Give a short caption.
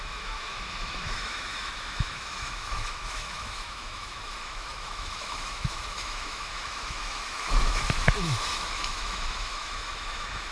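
River rapids rushing and churning around a whitewater kayak, a steady rush of water with a low buffeting rumble. Scattered knocks and splashes come through it.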